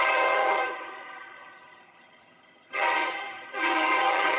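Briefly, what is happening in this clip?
Diesel freight locomotive's air horn sounding a long blast, a short one and another long one as the train approaches.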